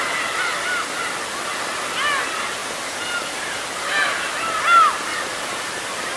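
A flock of gulls calling: many short, arched calls overlapping one another, with one louder call about five seconds in.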